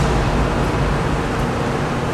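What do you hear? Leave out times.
Car and road traffic noise, a steady rushing hum.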